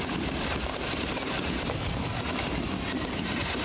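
Fireworks shells bursting in rapid succession, the booms running together into a steady, loud, low rumble.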